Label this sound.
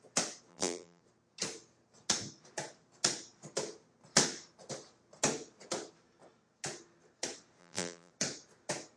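ball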